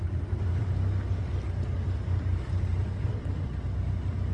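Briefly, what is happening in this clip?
Motorboat engine running steadily under way, a constant low hum, with wind noise on the microphone.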